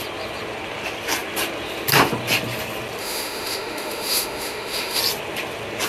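A hand fillet knife cutting and scraping along the backbone of a large hanging blue catfish as the fillet is taken off: soft rasping strokes, with one sharp click about two seconds in.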